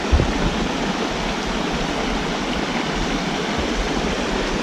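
Nineteen Mile Brook's water rushing in a steady, even stream.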